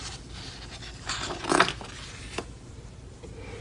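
A page of a picture book being turned by hand: a brief paper rustle about halfway through, followed by a small tap.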